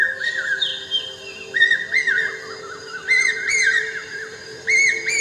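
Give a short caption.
Recorded birdsong over a steady background drone.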